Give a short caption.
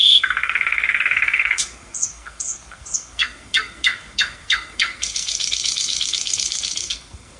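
Nightingale singing.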